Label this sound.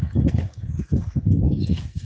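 microphone noise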